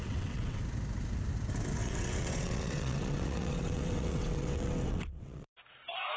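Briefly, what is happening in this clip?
Yamaha NMAX scooter riding in traffic.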